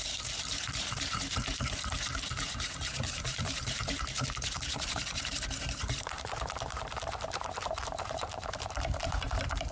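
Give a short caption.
Whisk beating egg yolks in a glass bowl: rapid ticking strokes of the wires against the glass.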